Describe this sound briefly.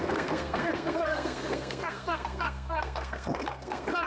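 Cart horse's hooves clip-clopping on cobblestones as it walks, a run of sharp knocks through the whole stretch.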